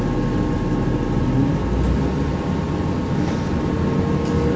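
London Midland diesel multiple unit running along the line, heard from inside the carriage by the door: a steady rumble with a constant hum, and a faint tone rising slowly near the end.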